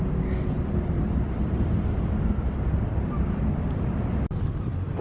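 Wind buffeting the microphone outdoors: a steady, loud rush with a heavy low rumble.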